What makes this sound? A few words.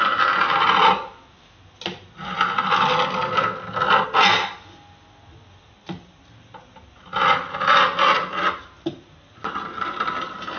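knife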